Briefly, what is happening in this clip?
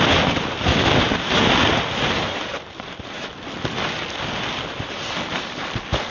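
Nylon fabric of a Pomoly LEO 2 hot tent rustling as it is pulled from its bag and unrolled across the snow.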